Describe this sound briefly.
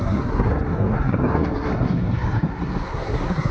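Motorcycle engine running while riding, under heavy wind noise on the microphone.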